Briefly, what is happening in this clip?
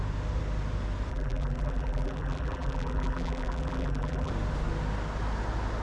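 Steady city traffic noise from surrounding streets, mostly a low rumble with a broad hiss above it.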